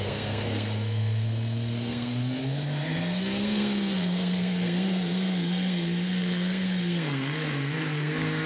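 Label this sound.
diesel truck engine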